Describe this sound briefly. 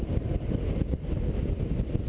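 Motorcycle engine heard from an onboard camera while riding, its pitch rising and falling with the throttle through the bends, over a steady rush of wind and road noise.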